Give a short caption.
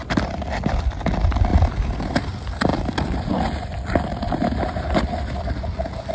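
Ice skate blades scraping and gliding on thin lake ice, with many sharp irregular ticks and cracks from the blades and the ice, over a faint steady hum.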